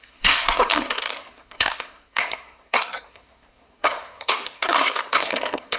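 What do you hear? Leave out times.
Small hard objects, plastic action figures, pencils and other clutter, dropping and clattering onto a pile of toys and junk. The sound comes as separate sharp clicks and rattling bursts.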